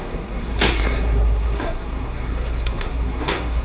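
A few faint, sharp clicks spread through a low steady hum, the first, a little under a second in, the loudest: desk-side clicking at a computer while playing chess online.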